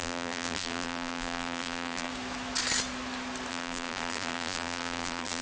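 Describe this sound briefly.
Overdrive clutch plates of a 68RFE automatic transmission clinking and clattering as they are pulled out of the clutch pack: a dozen or so irregular sharp metallic clicks over a steady low hum.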